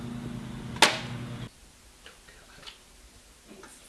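A single sharp bang about a second in, over a steady low mechanical hum. The hum cuts off suddenly shortly after.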